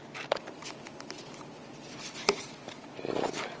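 A few sharp clicks and knocks of hard plastic being handled: the radio's battery pack with its screwed-on belt clip. One click comes about half a second in and a louder one about two and a half seconds in.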